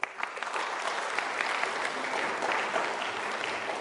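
Congregation applauding: a dense patter of many hands clapping that starts sharply about a quarter second in and holds steady.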